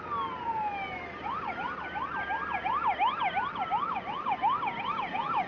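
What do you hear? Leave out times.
Emergency vehicle sirens as fire engines arrive. A loud siren wails slowly up and down.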